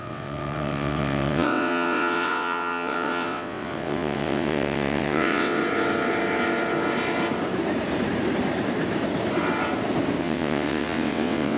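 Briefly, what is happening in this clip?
BNSF diesel freight locomotives sounding their horn in a series of long and short blasts, the horn's pitch dropping as they pass close by. After them, the covered coal hopper cars rumble and clack steadily over the rail joints.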